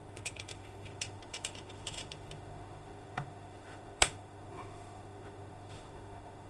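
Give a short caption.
A utility knife blade prying at the plastic casing of a small TFT monitor, making light scattered clicks and ticks.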